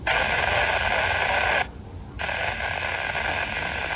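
Radio scanner static: a loud hiss that switches on abruptly, cuts out for about half a second near the middle, then comes back on, as a transmission breaks squelch. Underneath runs the low rumble of freight cars rolling past.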